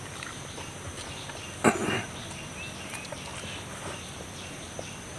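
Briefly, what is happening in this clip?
Close-up eating sounds: scattered small clicks and crackles of fingers tearing at a roasted chicken and chewing.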